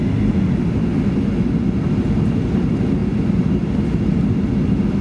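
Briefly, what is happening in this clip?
Steady cabin noise inside a Boeing 737-800 on final approach with flaps down: a constant low rumble of the engines and rushing airflow, with a faint thin whine above it.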